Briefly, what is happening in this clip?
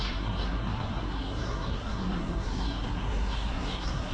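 Outdoor city-street ambience: a steady low rumble.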